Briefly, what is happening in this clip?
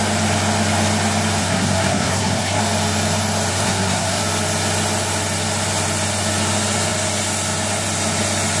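Diesel engine of a tracked surface drill rig running steadily as the rig moves and turns on its crawlers.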